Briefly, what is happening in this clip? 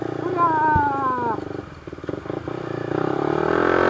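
Motorcycle engine running under way.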